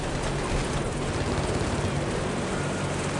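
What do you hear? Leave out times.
Steady, loud helicopter engine and rotor noise.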